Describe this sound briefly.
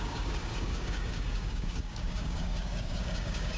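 1969 Ford F250's engine idling with a fast, even tick, which the men take for a leak at the gasket under the carburetor.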